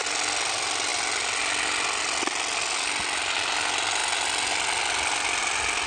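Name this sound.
grass shear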